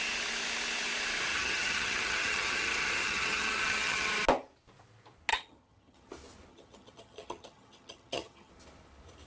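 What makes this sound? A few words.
angle grinder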